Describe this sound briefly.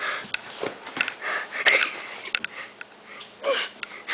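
Irregular breathy, hissing huffs and gasps from a person, with scattered sharp clicks and knocks between them.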